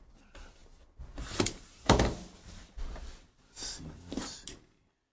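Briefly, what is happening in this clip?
Clicks and knocks from an aluminium Panini Flawless briefcase being handled: hands shifting it on the mat and working its metal latches and lock with a small key.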